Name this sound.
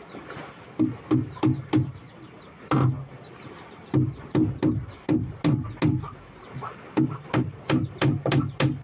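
hammer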